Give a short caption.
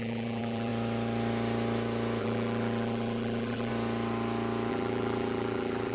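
Engine-driven inflator fan running steadily, blowing cold air into a hot air balloon envelope during cold inflation.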